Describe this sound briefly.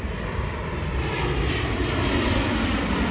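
Alaska Airlines Boeing 737 jetliner on landing approach, its twin turbofan engines growing steadily louder as it comes in low overhead. Near the loudest point, sweeping tones fall in pitch as it passes.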